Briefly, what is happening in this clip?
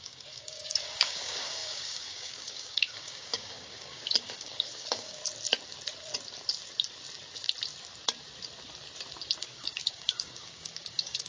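Egg-battered brinjal pieces sizzling and crackling in hot oil in a metal kadai. A steel spatula scrapes and taps against the pan now and then.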